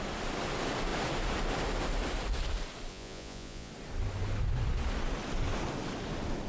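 Ocean waves washing in, swelling up and easing off twice, with wind buffeting the microphone in low irregular rumbles.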